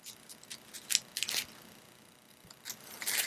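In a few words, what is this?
plastic packaging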